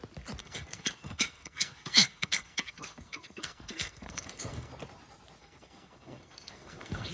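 Pet white-phase red fox making a quick run of short, breathy excited sounds, loudest about two seconds in. A rare bout of vocalising from a fox that seldom makes sounds.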